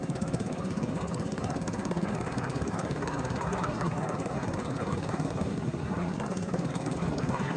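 Outrigger fishing boat's engine running steadily while under way, a constant low hum at one pitch over the rush of wind and water.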